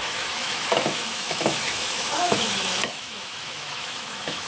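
Vegetables and tomato paste sizzling on high heat in a frying pan, stirred with a wooden spatula that scrapes and knocks against the pan a few times; the sizzle drops off sharply about three seconds in.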